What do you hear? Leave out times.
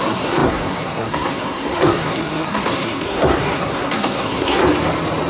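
Automatic row welding machine for 2 mm breeding wire mesh running.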